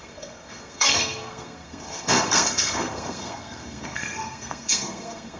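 Stainless steel clanking: a sharp metal knock that rings about half a second in, followed by lighter clatter and two short knocks near the end, as a stainless steel bowl handles against the stainless steel jar of an industrial blender.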